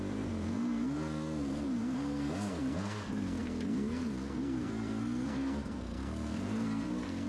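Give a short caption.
Enduro motorcycle engine being ridden off-road, revving up and down over and over with the throttle.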